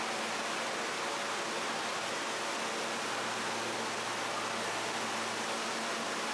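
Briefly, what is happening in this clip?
Steady rushing rumble of a subway tunnel and station as an R160 train approaches around the curve, with a constant low hum that swells in and out.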